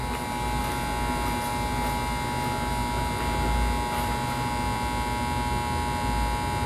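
Steady electrical hum with a high, even whine over a low rumble, and a few faint clicks in the first half.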